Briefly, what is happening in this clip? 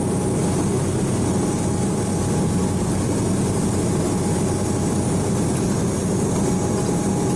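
Steady cabin drone of an Embraer E190 airliner in flight, its twin GE CF34-10E6 turbofan engines and the airflow heard from inside the cabin, with a faint higher hum that comes and goes.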